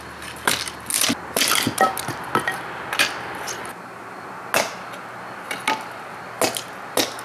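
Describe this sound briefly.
Hatchet splitting kindling on a wooden chopping block.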